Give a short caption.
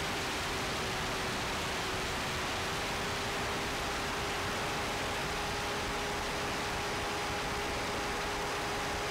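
105 mm electric ducted fan jet in flight, heard from a camera on its airframe.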